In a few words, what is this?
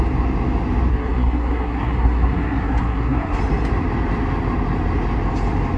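diesel locomotive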